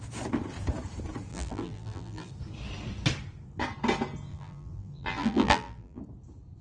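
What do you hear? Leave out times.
Thin aluminium pizza peel scraping and knocking against the floor and mouth of a wood-pellet pizza oven as it is slid under a pizza and drawn out. Several sharp scrapes and clacks.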